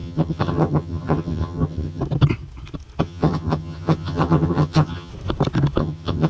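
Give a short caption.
Irregular light clicks and knocks of hand tools and brass plumbing fittings being handled, with some dull low thuds mixed in.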